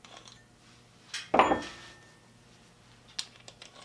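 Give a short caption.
Small metal clicks and clinks from a freshly cleaned and reassembled Skinner Junior 5-inch three-jaw scroll chuck being worked with its T-handle chuck key.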